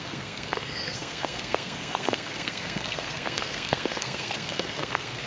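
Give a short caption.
Rainforest ambience.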